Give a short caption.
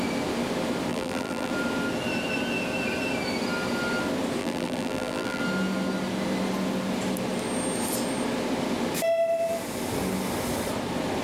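Steady running hum inside a JR Kyushu KiHa 200 diesel railcar as it comes to a stop at a platform and stands with its engine idling.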